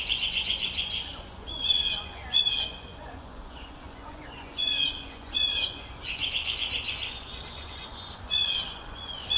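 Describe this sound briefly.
Small birds calling.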